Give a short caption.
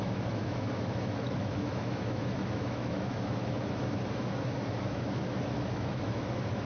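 A steady low hum with a hiss over it, unchanging throughout.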